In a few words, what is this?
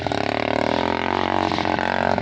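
motorcycle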